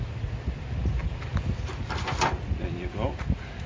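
Wind buffeting the microphone, a steady low rumble, with a brief sharp high sound about two seconds in and a short voice-like sound just after it.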